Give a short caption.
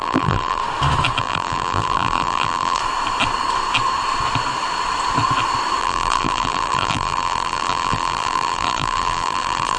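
Muffled rush of river water with dull low thuds, as heard by a camera underwater in a waterproof housing while spearfishing.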